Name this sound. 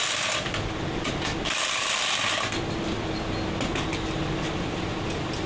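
electric screwdriver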